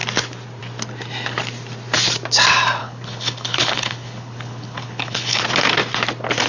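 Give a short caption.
Folded brown kraft paper being handled and unfolded by hand.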